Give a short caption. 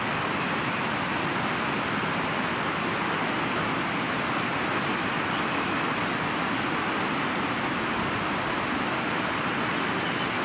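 River in flood, swollen with heavy rain, rushing and churning in a steady wash of water noise.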